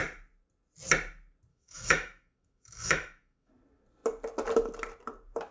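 Chef's knife slicing ginger on a wooden cutting board: four separate chops about a second apart, each a sharp knock of the blade on the board. Then, near the end, garlic cloves dropped into a plastic blender jar make a quick run of small knocks against the jar.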